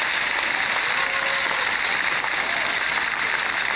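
Arena crowd applauding steadily at the end of a badminton match.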